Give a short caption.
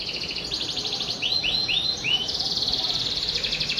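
White canary singing vigorously in long runs of fast trills, rolls and quick rising and falling notes.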